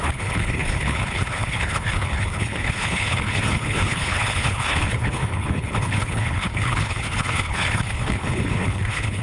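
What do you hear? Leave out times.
A jump plane's propeller engine drones steadily at the open door.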